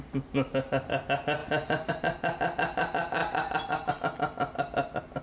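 A man laughing long and rhythmically, a steady run of 'ha' pulses about five a second that swells in the middle and dies away about four and a half seconds in.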